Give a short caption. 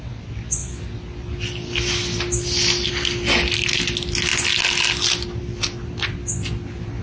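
Crinkling and tearing of the new mower drive belt's packaging as it is opened.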